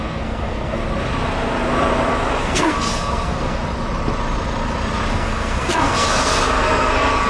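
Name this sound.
semi truck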